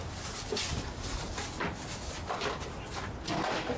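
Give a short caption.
A handful of separate short knocks and clicks.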